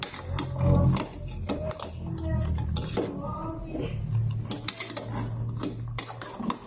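A metal spoon stirring chunks of pork ribs in an aluminium pot: irregular clinks and scrapes of metal on the pot.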